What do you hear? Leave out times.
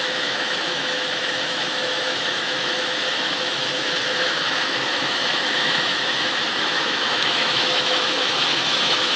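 Conveyor and tray machinery on a cooked-sorghum processing line running.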